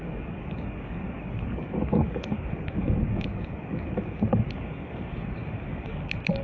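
Steady wash of floodwater and rain on a flooded street, with a few sharp clicks and knocks, the loudest a pair near the end followed by a short tone.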